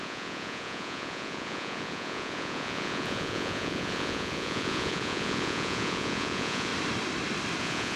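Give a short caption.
Sea surf washing against a rocky shore.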